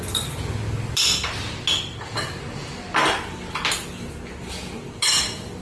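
Metal spoons clinking and scraping against ceramic rice bowls and plates during a meal: about seven sharp separate clinks, the loudest a little over half a second in, with others near the middle and towards the end.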